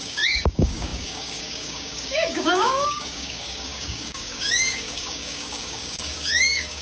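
Shower spray running steadily, with a cockatiel giving short rising-and-falling chirps about four times and a lower flurry of calls near the middle. There is a single sharp knock about half a second in.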